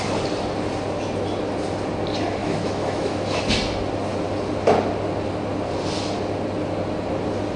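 Steady room hum with faint handling rustles and clicks. There is a small knock about three and a half seconds in and a sharper knock about four and a half seconds in.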